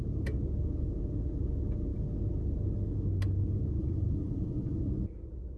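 Steady low rumble of a car heard from inside the cabin, with two faint clicks about a half and three and a half seconds in. The rumble cuts off suddenly just before the end.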